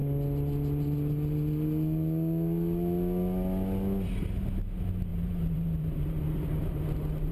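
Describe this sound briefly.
Mazda RX-7's rotary engine heard from inside the cabin at speed, over steady road and wind noise.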